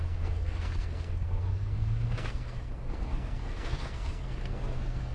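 Low, steady engine drone whose pitch steps up slightly about two seconds in, with wind on the microphone over it.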